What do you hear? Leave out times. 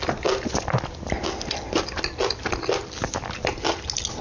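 Someone biting and chewing crunchy food: a run of sharp crunches and chewing.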